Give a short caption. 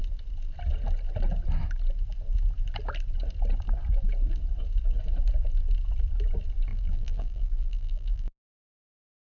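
Underwater sound of the sea: a low rumble of moving water with scattered sharp clicks and crackles.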